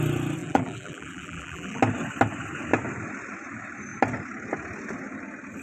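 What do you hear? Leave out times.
Sharp single knocks of a butcher's cleaver striking a wooden log chopping block while beef is cut, about eight of them at uneven intervals.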